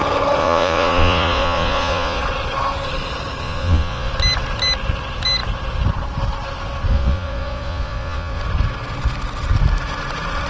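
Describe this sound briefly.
Brushless motor of a WLtoys WL915-A RC jet boat whining as it runs on the water, its pitch rising and falling with the throttle.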